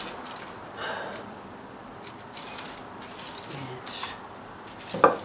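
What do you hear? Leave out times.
Light handling scrapes and clicks.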